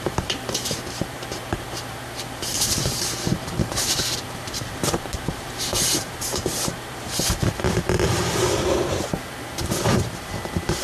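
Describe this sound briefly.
A sheet of thick pink drawing paper folded and creased by hand.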